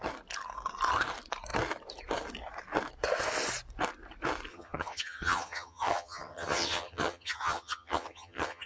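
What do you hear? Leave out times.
Close-miked mouth sounds of biting into and chewing a matcha-powder-dusted dessert: a dense, irregular run of small clicks and crackles.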